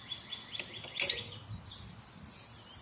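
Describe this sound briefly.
Pliers clicking and scraping on a refrigerator's copper tubing as it is wiggled loose.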